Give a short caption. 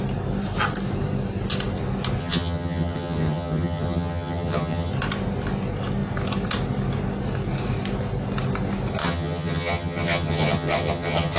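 Scattered small clicks and taps of a screwdriver and hands working on a plastic juicer housing as its base screws are undone and the base is pulled off, over a steady low hum.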